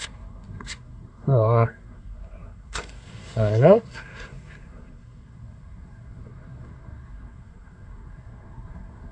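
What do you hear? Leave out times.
A cigar being lit with a match and puffed on.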